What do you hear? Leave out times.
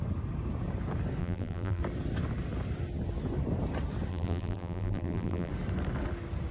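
Strong wind buffeting the microphone over the rush and splash of choppy water against the hull of a small motorboat under way in rough seas.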